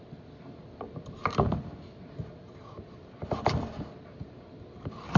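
Chef's knife cutting through carrots onto a wooden cutting board: three short bursts of crunching knocks about two seconds apart, the last the loudest.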